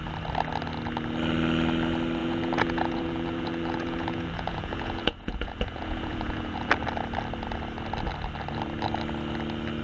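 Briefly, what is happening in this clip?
Exhaust of a 2015 MINI Cooper Hardtop with John Cooper Works exhaust tips, heard right at the tailpipes as the engine runs at a steady idle.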